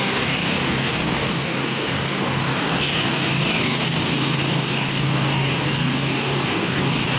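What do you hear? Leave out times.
Roadside traffic with motorcycle tricycles and other vehicles passing one after another, their engines running under a steady hum.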